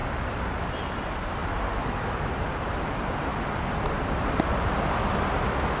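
Steady hiss of city traffic on rain-wet roads, a continuous wash of tyre and engine noise that swells slightly about two-thirds of the way through.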